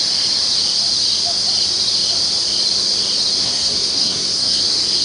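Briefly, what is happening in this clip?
Insects singing in a steady chorus.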